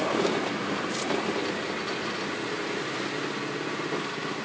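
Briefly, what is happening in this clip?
Steady noise inside a moving car's cabin in the rain: rain on the roof and windshield and tyres on the wet road, with a few sharp ticks.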